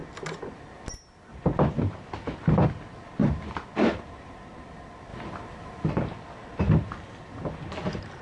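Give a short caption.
Scattered metal clicks and knocks from hands working a milling machine's keyed drill chuck while fitting a 1/4-20 tap.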